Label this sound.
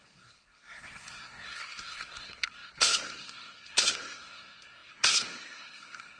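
goose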